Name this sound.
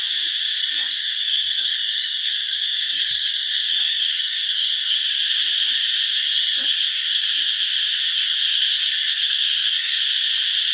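insects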